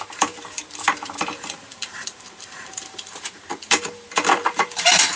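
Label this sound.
metal rubbing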